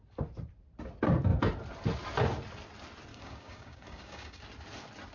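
Packaging being handled: a few short sharp crinkles and knocks as a clear plastic bag of balloons is lifted from its torn mailer, then faint rustling of the plastic.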